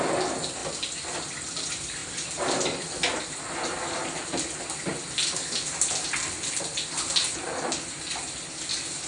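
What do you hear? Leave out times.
Shower water running steadily and spraying onto a person's head and hair as they are washed, with scattered splashes and drips.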